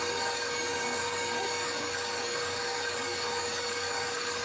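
Electric stand mixer running steadily, its wire whisk whipping a thin liquid mixture in a stainless steel bowl: a constant motor whine that holds one pitch throughout.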